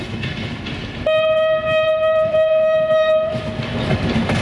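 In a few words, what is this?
train horn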